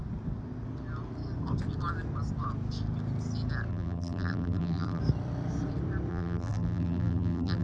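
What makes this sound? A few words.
engine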